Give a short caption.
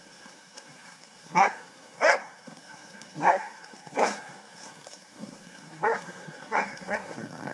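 Hungarian vizsla barking.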